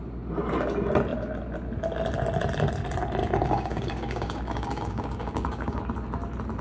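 Pepsi Nitro cola poured from a can into a glass packed with ice: liquid splashing over the ice with a dense, rapid crackle. It gets louder about half a second in and runs on steadily as the glass fills.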